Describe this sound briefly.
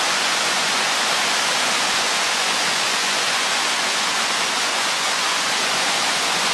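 Mountain stream rushing steadily, an even, unbroken wash of water noise.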